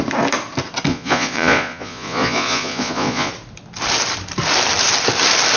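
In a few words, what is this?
box opening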